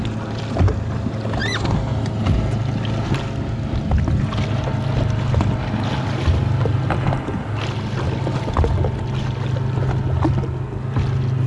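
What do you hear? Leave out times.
Yamaha WaveRunner FX HO jet ski's engine running steadily with a low hum, with wind over the microphone.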